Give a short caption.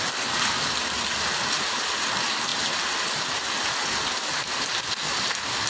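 Heavy rain falling steadily on paving and sheet roofs, a dense, even hiss with no let-up.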